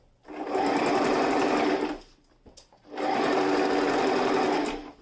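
Toyota Jeans JS021 electric sewing machine stitching through fabric in two runs of about a second and a half each, with a short pause between them, then a brief click near the end.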